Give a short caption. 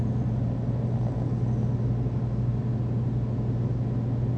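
Pug snoring in its sleep.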